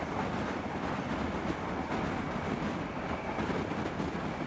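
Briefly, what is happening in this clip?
InterCity 125 (HST) passenger train running along the main line, heard from the carriage window: a steady rumble of wheels on the rails.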